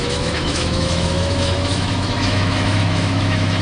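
Tractor engine heard from inside the cab while the tractor pulls a spring-tine cultivator over frozen ploughed ground. It runs steadily, rising slightly in pitch during the first two seconds, with a light rattle throughout.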